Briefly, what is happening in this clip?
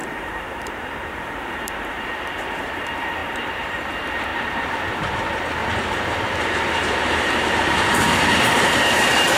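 EP20 electric locomotive and its 'Strizh' passenger train approaching and passing at speed.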